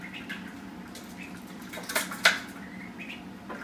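Ducklings peeping faintly and paddling in a shallow metal pan of water, with two sharper knocks about two and a half seconds in.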